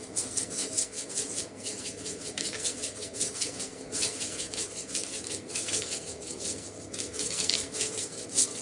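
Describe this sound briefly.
Sesame seeds shaken from a shaker jar onto dough and baking paper.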